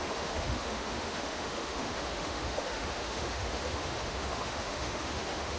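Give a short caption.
Shallow stream running steadily over rocks and gravel in a riffle. There is a low rumble underneath that swells now and then.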